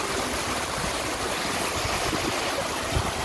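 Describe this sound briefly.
Small mountain stream rushing over rocks and boulders: a steady wash of white water.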